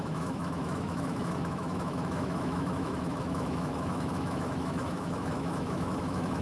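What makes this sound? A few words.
car engine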